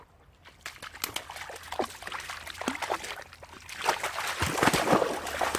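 A dog wading and splashing through shallow muddy pond water, with sloshing and dripping as its legs move. The splashing grows loudest about four seconds in, as it heads for the bank.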